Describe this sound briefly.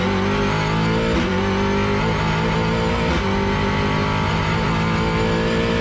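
Ford XE Falcon race car's engine heard from inside the stripped cabin, under hard driving on track, its note rising and falling again and again as the driver accelerates, changes gear and lifts off.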